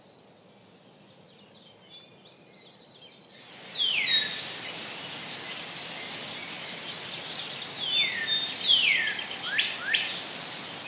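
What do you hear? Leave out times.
Outdoor summer ambience: insects keep up a steady high chirping trill, with birds calling in downward-sweeping notes.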